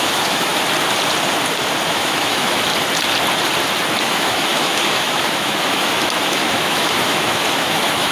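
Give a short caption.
Fast river water rushing steadily over rocks.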